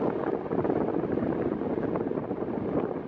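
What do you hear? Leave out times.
Arno Silence Force table fan running at its lowest speed: a steady rush of air, with the airflow blowing onto the microphone.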